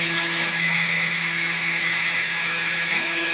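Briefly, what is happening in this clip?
Small CNC engraving machine's spindle motor running at high speed while its bit mills traces into a copper-clad PCB blank: a steady high whine with a cutting hiss.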